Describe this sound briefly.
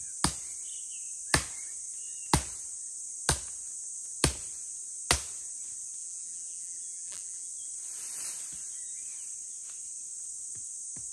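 An axe chopping into wood on the forest floor.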